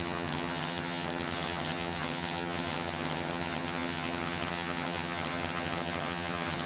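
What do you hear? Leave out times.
Waterfall cascading over rock ledges: a steady, unchanging rush of falling water.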